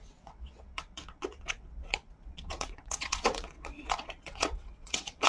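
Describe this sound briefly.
A plastic postal mailer being handled and worked open by hand: irregular crinkles, taps and clicks.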